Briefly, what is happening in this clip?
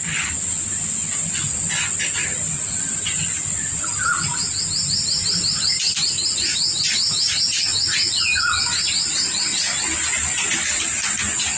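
Background insect sound.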